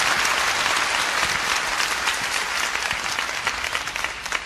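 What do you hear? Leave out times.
A concert audience applauding.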